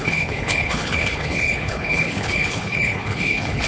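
Cricket chirping, one steady high-pitched chirp about twice a second, with a few sharp clicks scattered through.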